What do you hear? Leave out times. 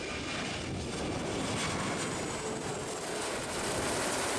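Twin-engine Airbus A330 jet airliner on final approach with landing gear down.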